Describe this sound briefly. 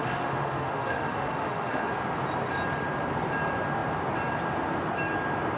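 Steady rumble and hiss of a train.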